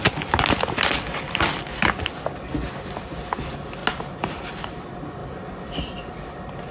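Clear plastic zip-lock pouch crinkling and crackling as it is handled. The crackles are busiest in the first two seconds, then thin out, with one sharp crackle about four seconds in.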